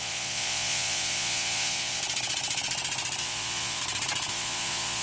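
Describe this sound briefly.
Pneumatic equipment running steadily: a fast, even chatter under a strong hiss.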